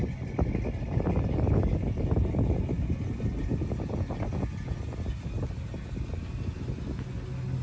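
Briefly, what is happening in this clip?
The 350 cubic-inch V8 crate engine of a restored 1952 Ford F1 pickup running at idle, its exhaust pulsing unevenly.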